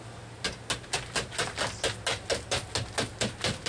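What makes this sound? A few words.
scraping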